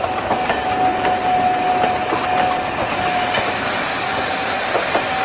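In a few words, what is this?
train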